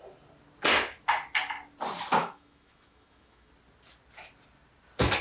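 Thuds and knocks: one loud thud at the start, then five sharp knocks in quick succession over about a second and a half, and one more thud near the end.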